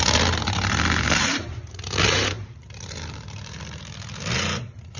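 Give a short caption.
Mega mud truck engines revving hard in uneven surges.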